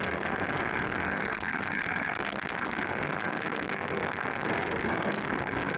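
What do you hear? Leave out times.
Onboard sound of a racing vehicle's engine running steadily at speed around a track, a dense, even drone with little change in pitch.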